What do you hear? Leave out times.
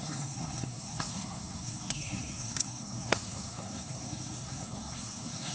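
Steady high-pitched drone of forest insects, with a few sharp clicks scattered through it.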